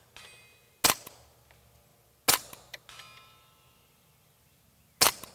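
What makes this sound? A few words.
pistol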